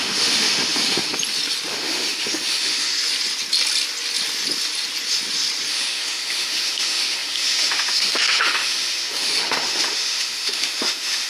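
Travel noise of a bicycle over brick and asphalt paving: a steady hiss with scattered small rattles and clicks, and a louder clattering rattle about two-thirds of the way through.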